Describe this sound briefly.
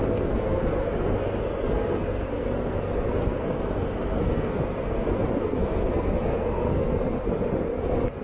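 Steady wind rush and road noise while a BMW R 1250 GS Adventure is ridden at a steady speed, with its boxer-twin engine running underneath.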